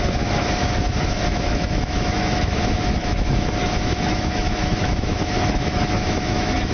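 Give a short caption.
Motorboat engine running steadily at towing speed, with wind buffeting the microphone.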